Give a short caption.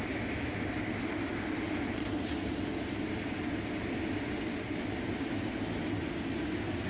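Rotary combine harvester threshing corn under load, heard from inside the cab: engine at about 2100 rpm and 81% load with the rotor turning, a steady mechanical drone and hum.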